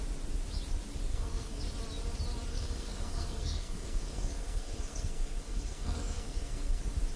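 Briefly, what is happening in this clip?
Outdoor nature ambience: a steady, faint insect buzz, with short high chirps scattered throughout.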